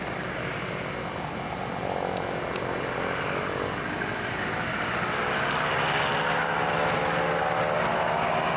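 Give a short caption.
Single-engine propeller airplane taking off at full power, its engine growing steadily louder as it comes down the runway and climbs overhead.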